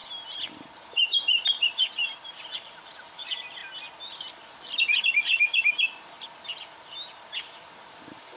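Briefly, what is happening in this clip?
Black honeyeater singing.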